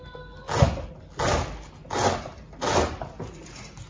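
A kitchen knife slicing through bunched covo leaves into thin strips on a wooden cutting board: four slicing strokes about one every 0.7 seconds, the first the loudest.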